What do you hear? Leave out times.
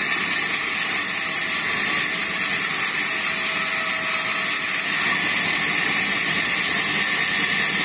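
Large sawmill band saw running steadily while it resaws a teak plank, with a continuous high whine over the machine noise.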